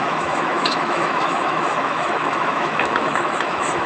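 Wet cut potato sticks set down on a steel plate, giving a few light clicks about a second in and again around three seconds in, over a steady background hiss.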